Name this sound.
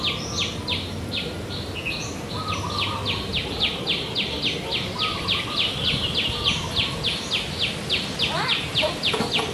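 insect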